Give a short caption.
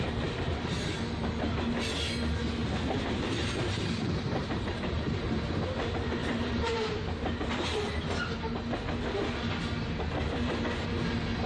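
Loaded grain train's covered hopper cars rolling past close by: a steady rumble of steel wheels with clickety-clack over the rail joints, and several brief high-pitched squeals from the wheels on the rail.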